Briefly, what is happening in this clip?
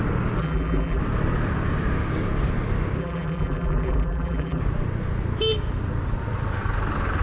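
Steady traffic and riding noise heard from a moving two-wheeler, a dense low rush throughout.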